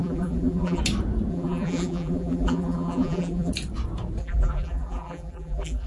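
Close-up chewing and mouth sounds of someone eating pasta in tomato sauce, with scattered light clicks. A low steady hum underneath stops about three seconds in.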